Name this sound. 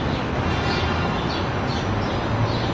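birds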